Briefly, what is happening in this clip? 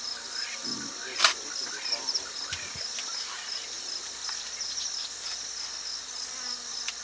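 A steady, high, pulsing insect chorus in the bush.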